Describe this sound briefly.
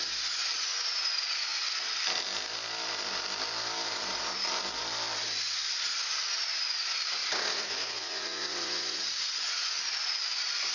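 Electric rotary hammer with a flat chisel bit hammering continuously, chipping concrete render off a hollow-block wall.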